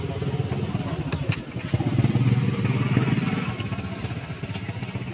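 A vehicle engine running, louder about two seconds in and then fading away.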